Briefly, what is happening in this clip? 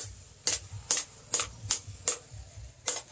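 Hand hammer striking a steel axe blade held in tongs on a small post anvil.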